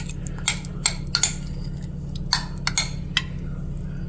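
A metal spoon clinking and tapping against a glass measuring cup while scooping egg-and-mozzarella chaffle batter: about eight sharp clinks at irregular intervals.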